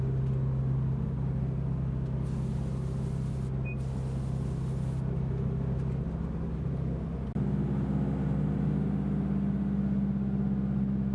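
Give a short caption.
Gravity-feed air spray gun hissing in long bursts that stop and start.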